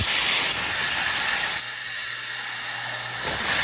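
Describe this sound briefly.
Compressed-air blow gun hissing steadily into a drilled bolt hole in a Subaru EJ25 aluminium engine block, blowing out the metal chips left from drilling.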